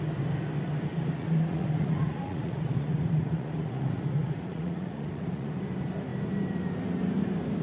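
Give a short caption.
A motor vehicle engine running with a steady low rumble that shifts slightly in pitch.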